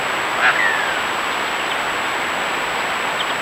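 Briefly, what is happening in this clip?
Short bird calls over a faint steady hiss.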